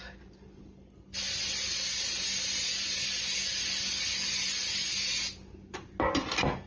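Aerosol nonstick cooking spray hissing in one steady spray of about four seconds as a baking pan is greased, cutting off sharply. About a second later come two sharp knocks.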